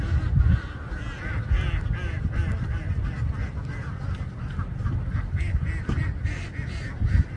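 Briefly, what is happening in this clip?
A large flock of domestic ducks quacking together: a dense, unbroken chatter of many overlapping calls. A low rumble runs underneath.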